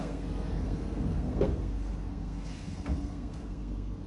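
Sliding saloon doors of a C151A MRT train closing, shutting with a thump about one and a half seconds in, followed by a softer knock about three seconds in. A steady low hum of the standing train runs underneath.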